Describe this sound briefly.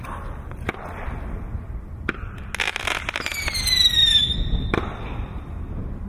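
Fireworks going off: repeated bangs and crackle.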